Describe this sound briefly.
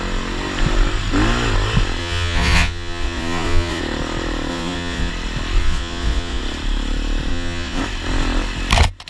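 Dirt bike engine revving up and down as it is ridden over a rough trail.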